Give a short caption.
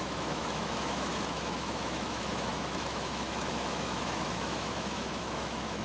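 Rain falling on the roof and windshield of a 2010 Kia Cerato, heard from inside the car's cabin as a steady, even hiss of drops.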